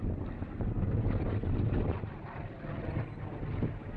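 An F4U-4 Corsair's 18-cylinder Pratt & Whitney R-2800 radial engine running at power overhead, a little quieter in the second half, with wind buffeting the microphone.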